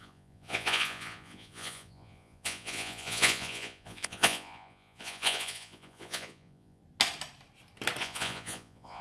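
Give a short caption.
Hand tools clinking and knocking together and the stiff vinyl of a tool bag rustling as tools are handled in and out of its pockets, in irregular clicks and clatters with a few louder knocks.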